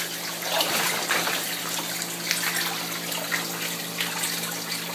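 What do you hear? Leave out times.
Water trickling and splashing from an inflow pipe into an aquaponics fish tank, with a steady low hum underneath.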